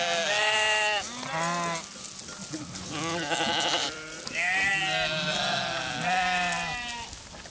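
A mixed flock of sheep and goats bleating, many calls overlapping and following one after another, with a single sharp click near the end.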